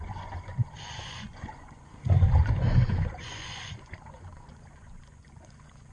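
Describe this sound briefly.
Scuba diver breathing underwater through a regulator.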